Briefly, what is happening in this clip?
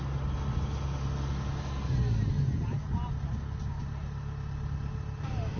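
Farm diesel engine running steadily at low revs.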